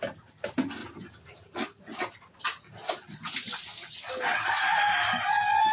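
Water splashing and slapping onto a pregnant sow and the wet concrete pen floor as she is washed by hand, in a run of scattered splashes. From about halfway, a long animal call lasting about two seconds sounds over the splashing.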